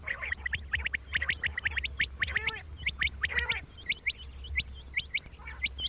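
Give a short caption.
Male quails (batair) calling: quick high clipped notes repeated continuously, at times overlapping, with a few short lulls.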